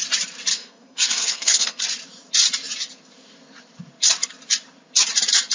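Sheets of aluminium foil rustling and crinkling in irregular bursts as they are handled and taped together.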